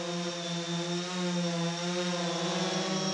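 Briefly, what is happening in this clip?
DJI Phantom 4 quadcopter's four propellers buzzing in a steady, wavering hum that grows louder as the drone comes down close.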